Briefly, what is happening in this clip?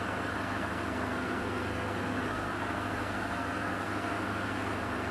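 Diesel machinery in a ship's engine room running at a constant speed: a loud, unbroken drone with steady hum tones and no change throughout.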